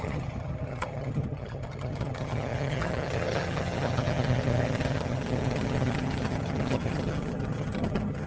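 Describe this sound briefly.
1968 Bombardier tracked snow machine running and working as it shoves a deep pile of snow with its front plow blade, the engine's pitch rising and falling under the load.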